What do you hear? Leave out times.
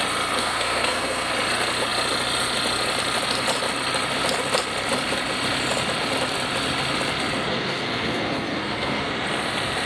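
150cc scooter under way at a steady cruise of about 40 km/h: the engine runs evenly beneath a steady rush of wind and road noise.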